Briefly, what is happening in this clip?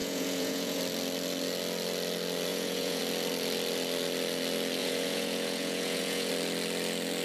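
Modified garden pulling tractor's engine running at high, steady revs under load as it pulls a weight-transfer sled.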